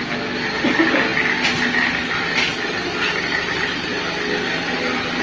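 Steady workshop background noise, with a few sharp clicks about one and a half and two and a half seconds in.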